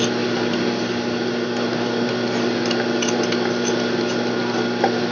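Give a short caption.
Large fabric scissors snipping through layered cotton fabric, trimming the edge of a quilted potholder.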